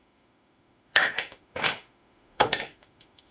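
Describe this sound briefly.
Small make-up containers and tools being handled and set down on a tabletop: a scattered series of short, sharp clacks and clicks, some in quick clusters.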